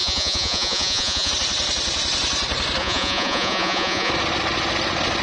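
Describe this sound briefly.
Single-cylinder stationary diesel engine running steadily under load, driving a large circular saw blade that rips a log lengthwise.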